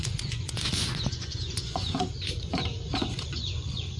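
Chickens clucking, with a run of short, high, falling peeps a few times a second, mixed with light clicks and rustles.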